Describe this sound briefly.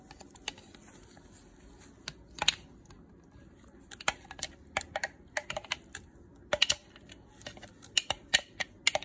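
Irregular sharp clicks and taps of a utensil scraping and knocking against a glass chopper bowl as pureed papaya is scraped out of it, some in quick runs of several taps.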